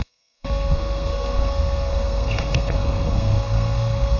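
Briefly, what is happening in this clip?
Steady electrical hum and low background noise on the microphone line.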